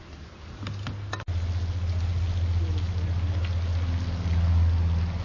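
A few light clicks, then a loud, steady low rumble that starts abruptly about a second in and carries on.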